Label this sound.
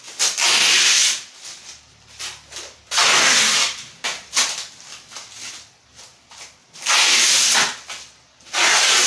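plastic wrap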